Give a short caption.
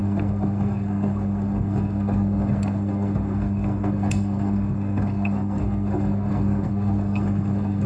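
Midea front-loading washing machine running its wash cycle: a steady motor hum under the swish of wet clothes tumbling in the drum, with scattered light clicks.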